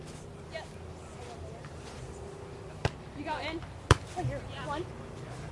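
A beach volleyball struck twice about a second apart, each a sharp smack: a serve, then the receiving player's forearm pass, which is louder. Short high calls from the players follow each hit.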